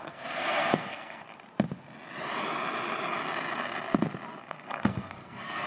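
Fireworks shells bursting in the sky with about four sharp bangs. Between the bangs, a hissing, crackling rush swells and fades three times.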